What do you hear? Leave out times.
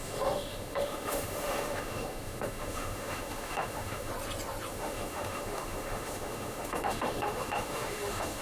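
Spatula stirring a thick milk pudding mixture in a metal frying pan, scraping and now and then knocking against the pan.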